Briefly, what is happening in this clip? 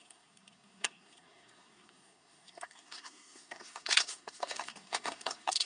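Small metal parts and hand tools clinking and clicking as star washers and nuts are fitted to the exhaust studs of a moped engine. There is one sharp click early.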